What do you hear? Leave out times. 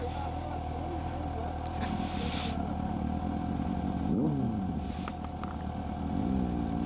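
Motorcycle engine running steadily.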